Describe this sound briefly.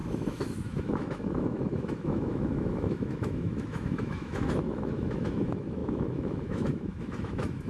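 Passenger train coaches rolling past at close range: a steady rumble of steel wheels on the rails, broken by frequent irregular clicks from the wheels on the track.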